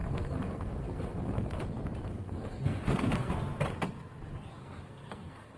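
Bobsled cart's wheels rumbling along steel rails, with a cluster of sharp clatters about three seconds in; the rumble then falls away as the sled slows.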